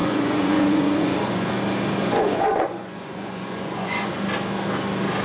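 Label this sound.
track machine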